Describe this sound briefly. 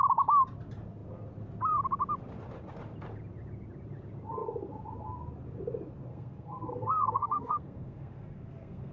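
Zebra dove (perkutut) cooing.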